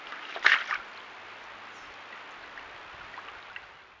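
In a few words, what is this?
deer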